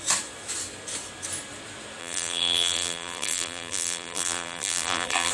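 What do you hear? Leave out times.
Wooden spatula stirring and scraping a dry, gritty mix of shredded dried coconut and sugar around a stainless steel bowl, in a series of short scrapes and taps against the metal, the last one the loudest.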